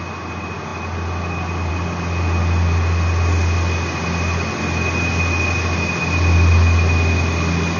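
Renfe TRD (class 594) diesel multiple unit pulling out, its diesel engines giving a steady deep drone with a high whine above it. The drone dips briefly a few times and is loudest about six and a half seconds in.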